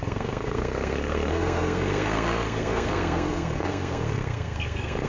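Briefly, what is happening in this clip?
Motorcycle engine pulling away and running in traffic, heard from the rider's own bike.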